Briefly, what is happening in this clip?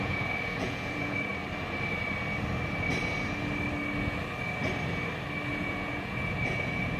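Warning alarm of Ascom RTG 40+40 mobile boat hoists beeping in one high tone at a steady pace while the machines drive, over the steady running of their engines.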